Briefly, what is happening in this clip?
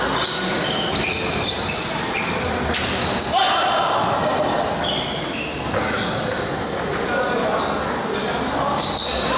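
Celluloid-type table tennis balls ticking off rubber paddles and the table tops, irregular overlapping rallies from several tables in a large hall, over a steady murmur of voices.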